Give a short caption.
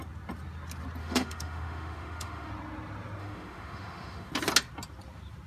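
Hands working at a John Deere 4440's air-conditioning compressor: scattered light clicks and knocks.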